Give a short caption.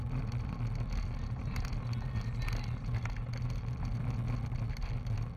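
Wind buffeting the microphone of a bike-mounted action camera, with tyre and road rumble from a racing bicycle in a pack: a loud, steady low rumble with a few brief knocks.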